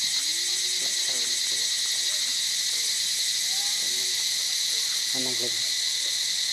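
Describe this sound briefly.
Steady, high-pitched insect chorus droning without a break, with faint short rising-and-falling animal calls scattered through it.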